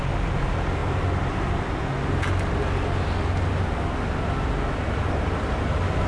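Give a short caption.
Steady low background rumble, like distant road traffic, with a few faint clicks scattered through it.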